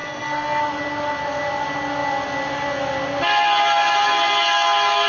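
Approaching Canadian Pacific diesel locomotives droning, then about three and a half seconds in the lead locomotive's horn sounds a long, loud chord that cuts off just before the end.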